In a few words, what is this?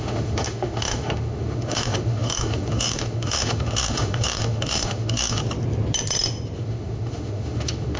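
ratchet wrench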